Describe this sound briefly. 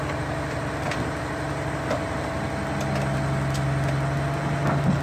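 Komatsu D475A-5 crawler dozer's diesel engine running with a steady low drone, with sharp metal clanks and creaks from the machine.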